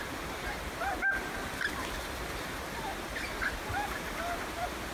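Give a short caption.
Pied currawongs and parrots calling faintly: scattered short calls and whistled notes.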